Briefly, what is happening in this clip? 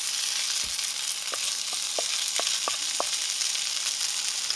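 A steak sizzling and frying in a hot pan on a gas camping stove, with a wooden spatula scraping and pushing it around the pan.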